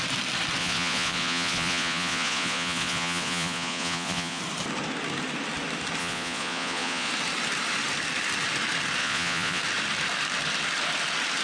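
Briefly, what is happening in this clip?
N gauge model trains running on layout track: a steady, gritty rattle and hiss of small metal wheels rolling on the rails.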